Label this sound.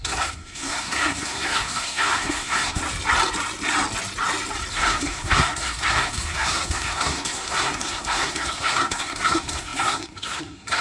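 milking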